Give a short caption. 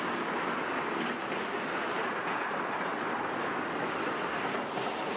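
Container freight train passing close: a steady rumble and rattle of steel wheels on the rails, with the clickety-clack of the wagons' wheels going over rail joints.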